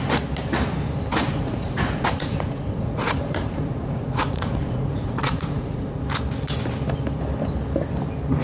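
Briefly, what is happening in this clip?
A small knife cutting chunks off a peeled gourd held in the hand.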